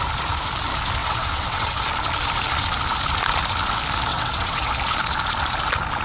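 Sound-design ambience: a steady low rumble under a hiss, broken by three sharp clicks, one just after the start, one about halfway and one near the end.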